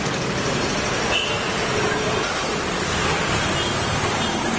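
Lukhmi pastries deep-frying in a large kadai of oil, a steady loud sizzling hiss with a low rumble beneath it.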